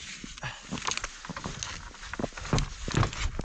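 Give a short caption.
Clicks and knocks of a snowshoe's binding straps and buckles being undone and the snowshoe handled, with shuffling in snow.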